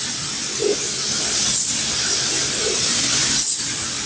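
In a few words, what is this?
spray gun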